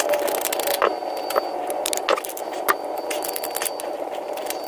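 A few sharp metallic clicks and taps of a hand tool and small parts as the float bowl is worked off a Honda Foreman ATV carburetor, the loudest a little over two seconds in. A faint steady hum sits under them.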